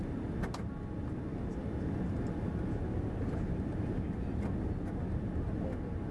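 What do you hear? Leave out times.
Steady cabin noise of a Boeing 787-10 descending on approach, heard from a window seat: engine and airflow noise from its Rolls-Royce Trent 1000 engines.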